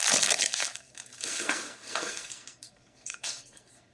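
Crimped foil trading-card pack being torn open and crinkled, loudest in the first second, followed by a few softer rustles as the cards are slid out and handled.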